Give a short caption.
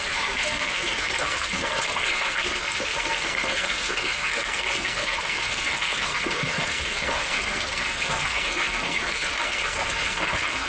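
Water running steadily from a tap, an even, unbroken rush with no pauses.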